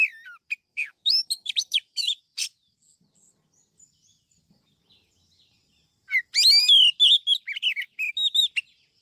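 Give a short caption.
Female oriental magpie-robin singing.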